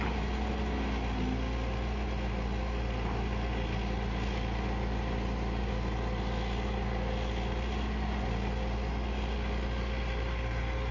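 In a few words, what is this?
excavator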